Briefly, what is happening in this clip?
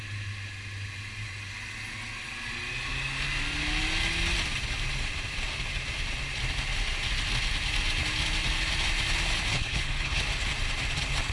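Motorcycle engine running while riding, with wind rushing over the tank-mounted microphone.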